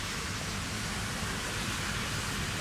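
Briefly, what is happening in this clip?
Steady outdoor city ambience: a low hum of distant traffic, with faint thin high tones coming and going.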